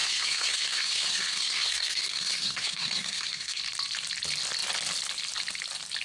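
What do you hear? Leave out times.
Indian mackerel frying in hot oil in a wok, sizzling and crackling densely as the fish are lifted out with a metal slotted spatula.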